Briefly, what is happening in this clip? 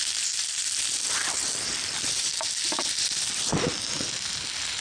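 Steady sizzling in a hot Stabilotherm Jägerpfanne iron pan, with a few short knocks and scrapes scattered through.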